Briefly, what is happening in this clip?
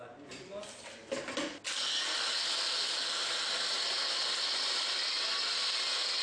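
Bar blender crushing ice with cucumber, ginger, gin and sugar into a frozen cocktail.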